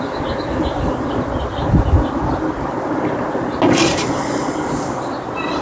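A stemmed beer glass being set down on a table: one short knock about three and a half seconds in, against a quiet background.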